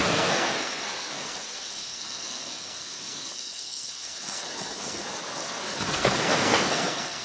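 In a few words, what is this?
ocean waves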